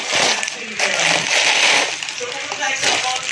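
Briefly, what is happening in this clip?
Plastic packaging wrap crinkling and crackling irregularly as it is pulled and peeled off a plastic container by hand.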